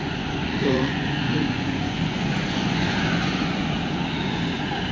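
Street traffic picked up by a phone's microphone: a steady engine drone from vehicles on the road, with a brief voice about a second in.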